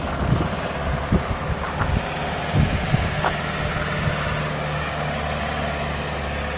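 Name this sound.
wind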